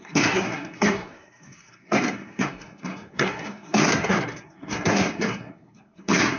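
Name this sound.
knocking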